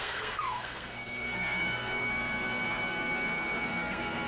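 Tormach PCNC 1100 CNC mill cutting aluminium with an end mill for the first half second, then a short falling whine and a steady machine hum and whine made of several level tones.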